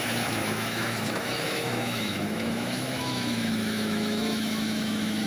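A tanker truck's diesel engine running hard under load as the truck labours through deep mud, its note dipping and climbing again about halfway through, over a loud rushing noise.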